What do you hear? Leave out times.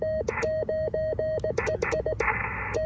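Shortwave receiver hiss from an SGC SG-2020 transceiver.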